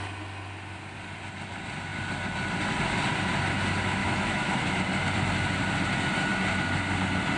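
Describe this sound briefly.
Kubota DC-70 Plus combine harvester's diesel engine and threshing machinery running steadily with a constant low hum.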